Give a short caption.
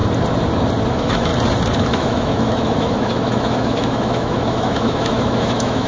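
Heavy thunderstorm rain falling steadily.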